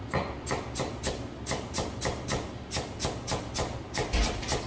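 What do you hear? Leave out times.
Chef's knife chopping fresh dill on a plastic cutting board.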